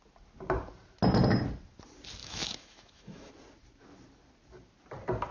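A hand-held router being handled and set up with its cove bit: a knock, then a heavier thunk with a brief metallic clink about a second in, a short hiss, and a few light clicks near the end.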